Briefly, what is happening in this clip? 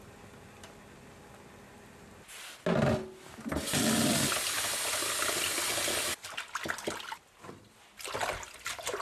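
Kitchen prep sounds: a knock of a ladle against a pot.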